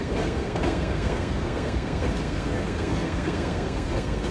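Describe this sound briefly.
BNSF coal train's steel hopper cars rolling past, a steady rumble of wheels on rail with occasional clicks as the wheels pass over the track.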